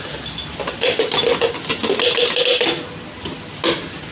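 Clear plastic spice-grinder jar being unscrewed from its black blade base and handled: a run of sharp plastic clicks and rattles with a little ringing, a single knock about three and a half seconds in, then another quick burst of clicks near the end.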